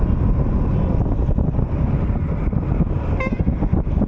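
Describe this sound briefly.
Scooter on the move: steady engine and road noise with wind rumbling on the microphone.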